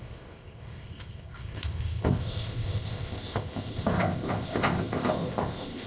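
A whiteboard being wiped with an eraser: repeated rubbing strokes across the board, starting about two seconds in after a single sharp click.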